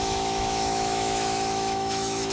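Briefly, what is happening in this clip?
Gravity-feed air spray gun hissing steadily as it sprays tinted varnish onto pine shelves, over a steady hum.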